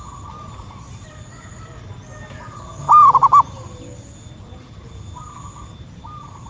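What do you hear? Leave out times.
Zebra dove calling.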